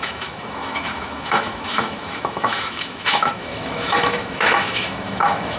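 A string of sharp knocks and light clatters as a wooden table frame is handled and moved about on a workbench, the loudest knock about three-quarters of the way through.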